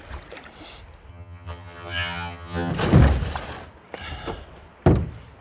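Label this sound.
canoe paddle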